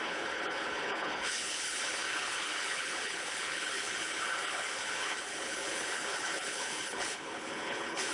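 Oxy-fuel cutting torch running with a loud, steady hiss while cutting through rusted steel hardware on a truck's leaf spring. The hiss turns harsher about one and a half seconds in as the cutting oxygen comes on, and drops back briefly a few times near the end.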